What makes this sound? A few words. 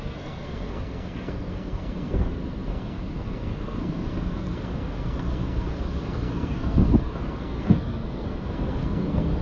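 truck engine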